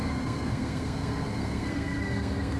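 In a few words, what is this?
bus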